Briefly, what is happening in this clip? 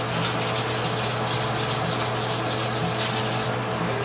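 Hand color sanding with 600-grit wet-or-dry paper on fresh gloss white Rust-Oleum enamel: quick back-and-forth scratchy strokes in runs with short pauses, knocking down orange peel in the paint.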